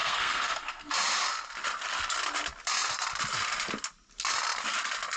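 Small hard wild nuts (katus acorns) rattling and scraping against a stainless steel plate as hands rub and scoop them, in about four bursts of a second or so each.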